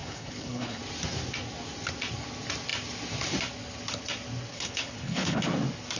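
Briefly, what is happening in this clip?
Carton packaging line machinery running: a steady machine hum with irregular sharp clicks and clatter as cartons move along the conveyor.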